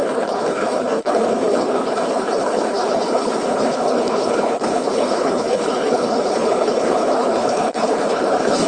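Steady roar of airflow and jet engines heard inside an airliner cabin on final approach, with a faint steady whine. About eight and a half seconds in there is a brief bump as the wheels touch down on the runway, and the roar changes after it as the spoilers are raised.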